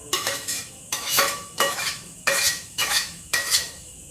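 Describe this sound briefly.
Metal serving spoon scraping and clinking against a stainless steel pan as sauce and vegetables are spooned out.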